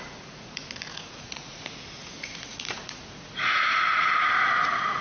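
A few faint clicks and taps as a new iPhone 11 Pro is handled. Then, about three and a half seconds in, its protective plastic film is peeled off, a steady rasping peel lasting nearly two seconds.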